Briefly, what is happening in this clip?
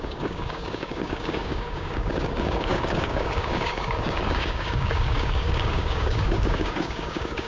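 Wind rumbling on the microphone of a camera riding on a bicycle along a gravel road, with the hiss of tyres rolling on gravel.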